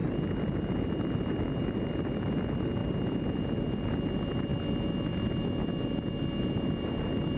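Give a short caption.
A 70 mm electric ducted fan jet in flight, heard from a camera on its back: heavy wind rush over the microphone with the fan's thin whine.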